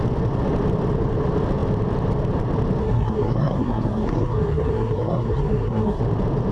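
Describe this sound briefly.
Steady road noise of a car driving at speed: engine, tyres and wind blending into one constant rumble with a faint steady hum.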